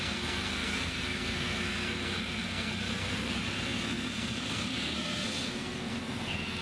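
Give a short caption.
Claas Jaguar 970 forage harvester chopping maize, its MAN V8 engine running steadily under load, with a tractor hauling the silage trailer alongside.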